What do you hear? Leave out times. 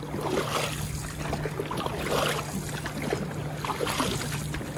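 Water splashing and lapping around a canoe being paddled across calm sea, many small irregular splashes over a steady low hum.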